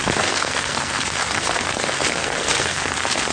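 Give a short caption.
Steady rain pattering on leaves, with dense irregular ticks of drops and a few sharper clicks scattered through.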